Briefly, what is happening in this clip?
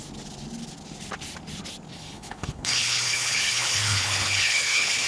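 A few light clicks and taps.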